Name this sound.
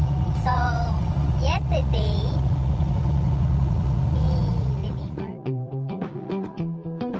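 truck engine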